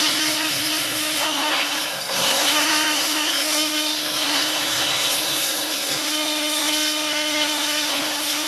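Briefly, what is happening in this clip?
Vacuum cleaner running with its hose nozzle against a perforated metal engine air filter element, sucking out dust; a steady motor whine with a hiss of air.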